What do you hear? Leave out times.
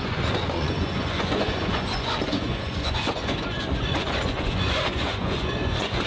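Railroad passenger cars rolling past at slow speed, steel wheels clicking over the rail joints.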